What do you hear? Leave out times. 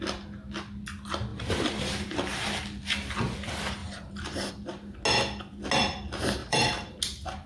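Mouth sounds of eating rice noodles, slurping and chewing.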